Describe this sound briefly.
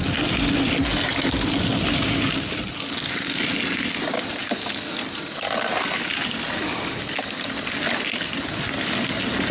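2000 Klein Attitude Race mountain bike ridden over dirt singletrack: continuous tyre noise on the trail surface, with frequent knocks and rattles from the frame and chain as it rolls over rocks and roots.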